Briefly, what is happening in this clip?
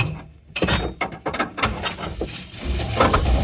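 Quick, irregular metallic clicks and knocks of steel pipes working against a truck cab's sheet-metal roof pillar as it is levered and straightened.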